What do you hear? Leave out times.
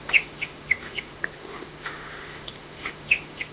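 Common chaffinch singing: two runs of short, quick chirping notes, with a few more just after.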